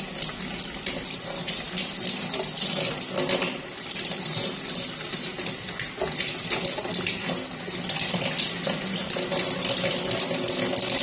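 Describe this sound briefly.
Water running from a kitchen tap and splashing into a stainless-steel sink as hands are rinsed under the stream, a steady rush with small irregular splashes.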